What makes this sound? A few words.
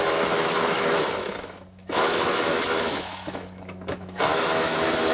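electric ratchet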